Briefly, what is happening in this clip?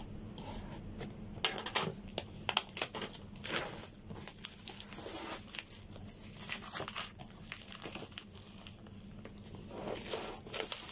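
Plastic shrink-wrap on a laptop box being slit and peeled off, crinkling and tearing in irregular crackles, with scattered clicks and taps from handling the cardboard box.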